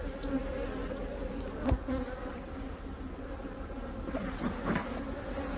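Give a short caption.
Steady buzzing of a mass of honeybees swarming over an opened hive frame; the colony is queenless.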